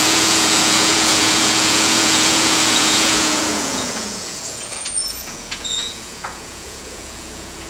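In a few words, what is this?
garbage truck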